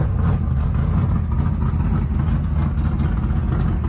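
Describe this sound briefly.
Dirt-track factory stock race car's engine, just started, running loud and steady at low speed as the car is driven down off a trailer.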